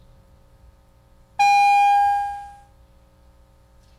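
A single bright chime tone starts suddenly about one and a half seconds in, holds for about half a second, then fades out over the next second, over a faint steady hum.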